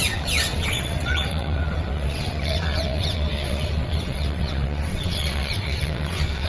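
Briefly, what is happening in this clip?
Many short, high chirps and squeaks from a daytime roost of flying foxes (Indian fruit bats) hanging in the trees, thickening in bouts, over a steady low wind rumble on the microphone.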